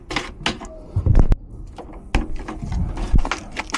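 A string of sharp clicks and knocks from wire strippers and wire handling as a red low-voltage thermostat wire is worked on. The loudest knocks come about one and a half seconds in and again just past three seconds.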